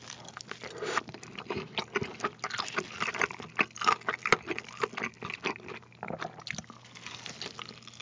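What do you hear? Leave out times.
Close-miked eating of BHC Red King fried chicken wings in a sticky red sauce: crisp crunching of the fried coating mixed with wet, sticky chewing.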